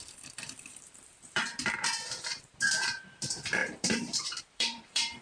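Salted shredded cabbage and carrot, wet with its own brine, being poured into a jar: faint wet rustling at first, then a series of short wet splashes and squelches from about one and a half seconds in.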